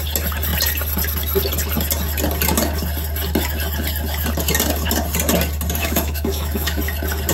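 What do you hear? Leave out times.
Wire whisk beating egg yolks into milk in a stainless steel saucepan: faint, quick, rapid ticking and scraping of the wires against the metal pan, with a sharper click now and then.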